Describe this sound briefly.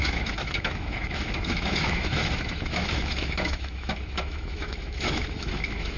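Onboard sound of an off-road trophy truck driving fast over a rough dirt trail: heavy wind buffeting on the microphone, the truck running underneath, and frequent knocks and rattles from the chassis over the bumps.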